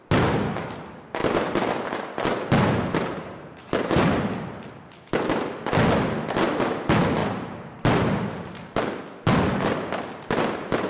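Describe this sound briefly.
Mascletà.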